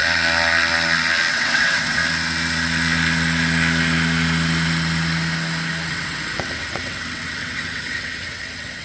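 Single-engine propeller plane running at high power as it rolls down a gravel runway, a steady propeller drone with its hiss that fades as the aircraft moves away.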